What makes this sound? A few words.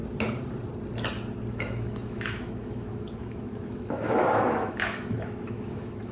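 spoon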